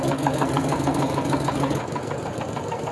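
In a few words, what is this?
diesel engine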